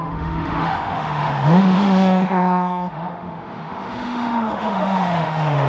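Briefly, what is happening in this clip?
Car engine under hard driving on a race track.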